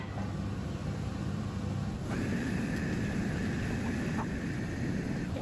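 Steady roar of a commercial wok burner and extractor hood, growing louder about two seconds in with a high steady whistle added, and a light clink of the metal ladle against the wok.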